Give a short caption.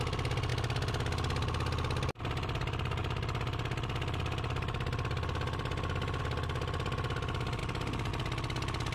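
A fishing boat's engine running steadily as the boat moves under way.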